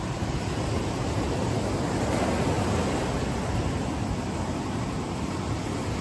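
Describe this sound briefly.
Ocean surf breaking on a sandy beach.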